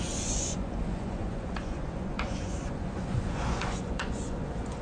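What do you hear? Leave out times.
Chalk on a blackboard: short scratchy strokes as lines and letters are drawn, with several sharp taps as the chalk strikes the board, over a faint steady room hum.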